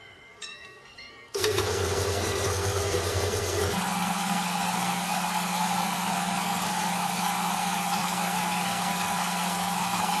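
Small metal lathe's motor starts about a second in with a steady hum. A couple of seconds later its pitch steps up, and it runs steadily while the tool takes a turning cut along the shaft, at a feed the machinist thinks is probably too high.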